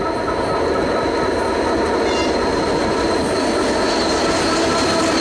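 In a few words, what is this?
diesel locomotive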